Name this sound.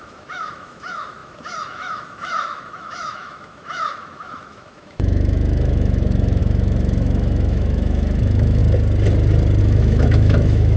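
ATV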